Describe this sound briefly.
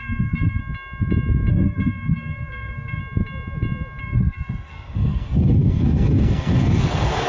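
Railroad crossing warning bell ringing in steady repeated dings while the gates lower, with wind buffeting the microphone.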